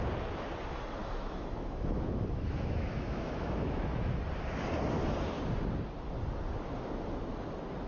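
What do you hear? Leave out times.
Ocean surf breaking and washing up the sand close by.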